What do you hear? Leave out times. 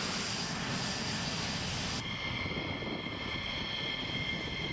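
Fighter-jet turbofan engines running as the aircraft roll along the runway, a steady roar with a high turbine whine.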